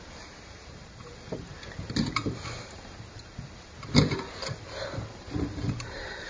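Irregular light knocks and clicks of tools and small parts being handled on a wooden workbench: about half a dozen, the loudest a little past four seconds in.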